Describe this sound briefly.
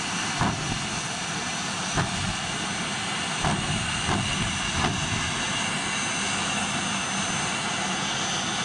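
Jet truck's turbine engine running steadily with a high whine over a broad rush of exhaust.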